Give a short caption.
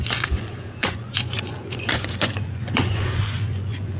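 Long-bladed knife chopping into palmyra palm fruits to split them open.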